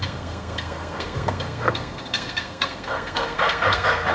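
Scattered metallic clicks of a hand ratchet undoing the bolt that holds an automatic transmission's oil filter. From about three seconds in, a steady splashing as transmission fluid runs out into a drain basin.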